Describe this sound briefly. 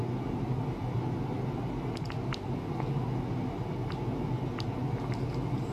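Steady low hum with hiss from an ultrasonic test rig: transducers driven in a plastic tank of water, with a few faint clicks.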